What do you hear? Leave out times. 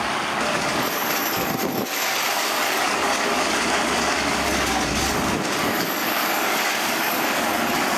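Shantui DH17C2 crawler bulldozer working as it pushes dirt with its blade: its diesel engine runs steadily under load while the steel tracks roll over the soil.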